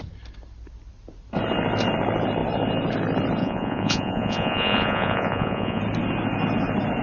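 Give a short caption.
PZL Świdnik Mi-2 helicopter heard from inside the cabin: a loud, steady rush of its turbine engines and rotor with a thin high whine.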